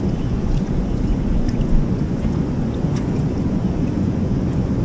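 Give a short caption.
Kayak paddling: a double-bladed paddle dipping and pulling through calm river water.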